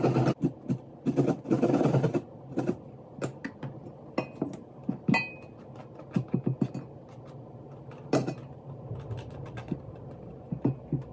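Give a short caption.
Yellow squash being grated on a flat metal hand grater over a stainless steel pot.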